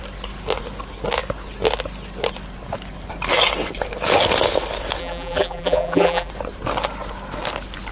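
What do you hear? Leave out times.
Close-miked chewing of raw rice-field crab and fresh vegetables.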